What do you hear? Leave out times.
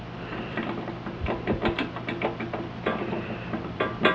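Southord 7-pin tubular lock pick being worked in a safe's tubular lock: a run of small, irregular metal clicks and ticks as the pick is pressed in and twisted under tension to set the pins. A steady low hum runs underneath.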